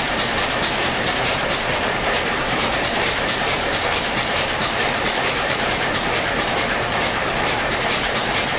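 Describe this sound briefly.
Large old stationary diesel engine running steadily, with a fast, even rhythmic beat that holds the same pace throughout.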